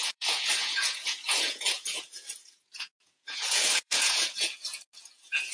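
Plastic packaging crinkling and rustling in irregular bursts with short pauses as a wax warmer is unwrapped by hand.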